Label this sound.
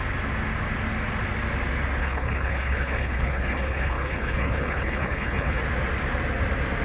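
boat engine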